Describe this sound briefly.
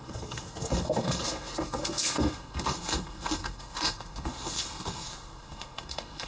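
Handling noise as a clear plastic mini-helmet display case, its paper insert and its cardboard box are turned over and set down on a table. It is an irregular scatter of clicks, knocks and rustles.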